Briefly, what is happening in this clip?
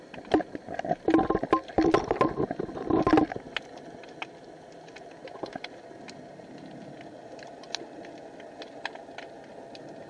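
Underwater sound through a hand-held action camera's waterproof housing: a steady muffled wash dotted with scattered sharp clicks.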